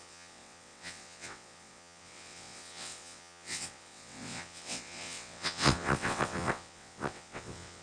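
Handling noise from playing cards and a paper booklet: a few soft clicks, then a quick run of sharp taps and rustles in the second half.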